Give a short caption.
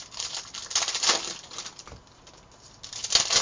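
2020 Bowman baseball cards and their foil pack wrappers being handled.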